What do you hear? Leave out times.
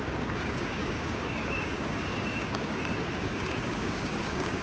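Steady rain falling.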